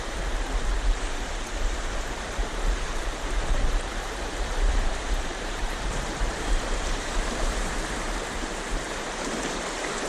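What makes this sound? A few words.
river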